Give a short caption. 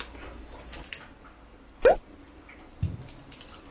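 Food packets being handled on a kitchen counter.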